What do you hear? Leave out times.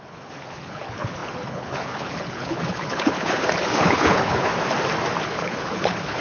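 Sea ambience.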